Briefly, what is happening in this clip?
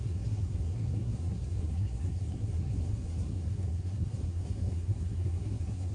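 Turbocharged de-stroked 6.0 LS V8 (6.0 block with 4.8 internals) running at a steady idle with a deep, even rumble.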